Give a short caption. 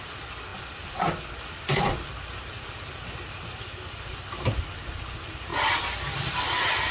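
Pork and vegetables frying softly in a nonstick frying pan while a silicone spatula stirs and scrapes through them.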